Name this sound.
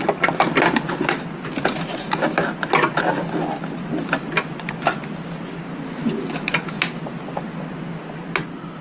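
handling noise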